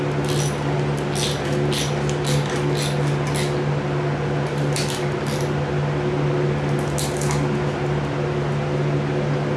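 Quarter-inch-drive ratchet clicking in short runs as a piston ring compressor is tightened around a piston, over a steady low hum.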